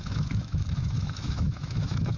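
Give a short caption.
Mountain bike ridden fast down a dry, rough dirt trail: wind buffeting the camera's microphone, tyres crunching over dirt and dry leaves, and the bike knocking and rattling over bumps.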